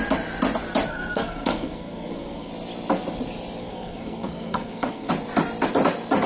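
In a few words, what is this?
rooster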